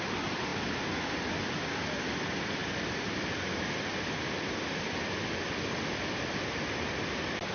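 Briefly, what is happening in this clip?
Waterfall: water cascading over broad rock tiers, a steady, unbroken rush.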